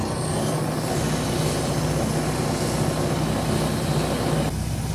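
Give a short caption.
Metal lathe running with a steady hum as a metal pestle is shaped. The cutting tool works first.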